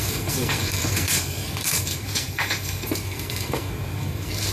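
Shop room tone: a steady low hum with a handful of sharp clicks and light knocks, the loudest about two seconds in.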